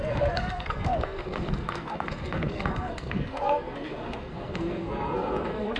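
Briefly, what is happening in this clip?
Indistinct voices of players and spectators calling out and chattering over one another, with scattered claps.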